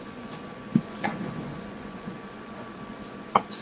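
A few light clicks and taps over quiet room tone, then near the end a timer starts beeping loudly in a high, steady tone, marking the end of the 15-minute time limit.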